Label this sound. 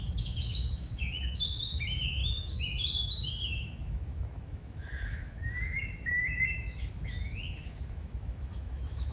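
songbird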